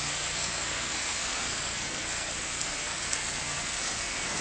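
Steady hiss of heavy rain and water on a flooded street, with a car engine's low hum underneath.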